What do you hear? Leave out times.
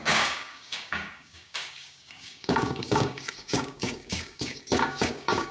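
Spoon and spatula stirring and scraping thick chocolate cake batter against a stainless steel mixing bowl. A few scrapes come first.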